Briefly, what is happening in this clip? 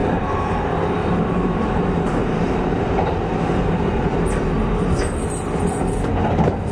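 Kintetsu 22000 series limited-express motor car running at speed.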